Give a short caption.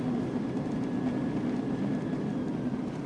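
Boeing 747-400's GE CF6 engines and the runway rumble as heard inside the cabin during the landing rollout.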